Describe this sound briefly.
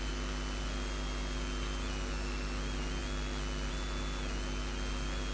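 Steady electrical mains hum, with a faint high whine that shifts up and down in pitch in small steps.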